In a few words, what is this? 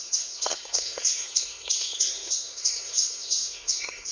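bird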